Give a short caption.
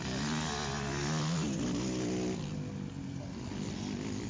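A field of dirt bikes running together on a start line, many engines at once with their pitches rising and falling as riders blip the throttles.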